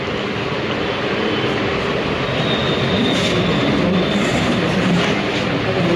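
Steady rushing background noise with no speech, and a brief click about five seconds in.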